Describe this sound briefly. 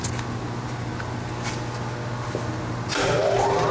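1965 Bliss 22-ton OBI punch press.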